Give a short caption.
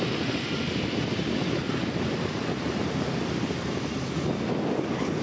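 Wind buffeting the microphone of a phone held up on a moving motorbike, over the steady rumble of the ride and street traffic.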